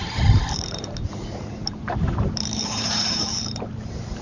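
Spinning reel whirring in two spells, a short one about half a second in and a longer, louder one around two and a half seconds in.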